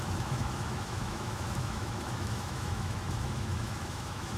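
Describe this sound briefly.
Rain drumming on a car and tyres hissing on a wet freeway, heard from inside the cabin over a steady low rumble of road noise.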